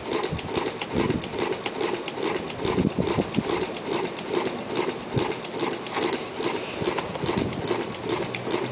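Newman motor's mechanical commutator switch clicking rapidly and evenly as the rotor spins with a fan on it, one click per revolution, so the click rate gives the fan's RPM.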